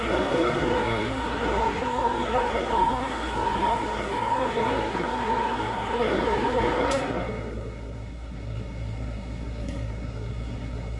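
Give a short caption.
Vintage Royal 153 upright vacuum cleaner's small 3-amp motor running with a steady high whine as it is pushed over carpet, its motor and brush-roll bushings freshly lubricated.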